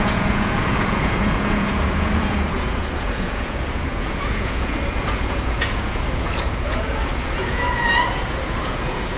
S-Bahn Station, Berlin-Buch - station ambience, school class entering station
Berlin Buch S-Bahn station, school kids entering the station. Walk from street level up to the platform and into the train.
(Sony PCM D50, DPA4060)